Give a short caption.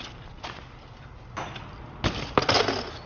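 BMX bike crashing down onto concrete after a bailed handrail attempt.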